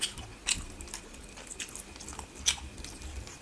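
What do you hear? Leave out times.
Chewing and wet mouth clicks of someone eating rohu fish curry with rice by hand, with fingers squishing rice and fish in curry against a steel plate. Many sharp little clicks and smacks follow one another irregularly.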